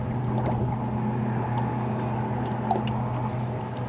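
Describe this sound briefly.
Bass boat's bow-mounted electric trolling motor humming steadily.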